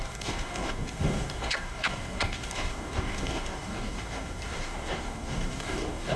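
Horse trotting on soft sand arena footing, its hoofbeats faint and dull, with three sharp clicks in quick succession about two seconds in.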